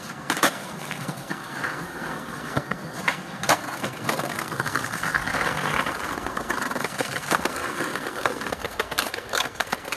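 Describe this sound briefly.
Skateboard wheels rolling over rough pavement, a continuous rumble broken by many sharp clacks of the board snapping and landing tricks.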